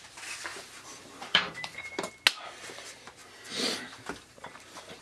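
Scattered light knocks and clinks of objects being handled, the sharpest a single click near the middle, with a brief high squeak just before it and a soft rush of noise a little later.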